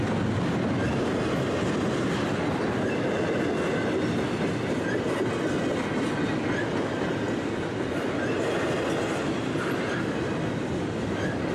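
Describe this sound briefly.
Double-stack intermodal well cars of a long freight train rolling past close by: a loud, steady rumble of steel wheels on the rails, with the clatter of the wheel sets.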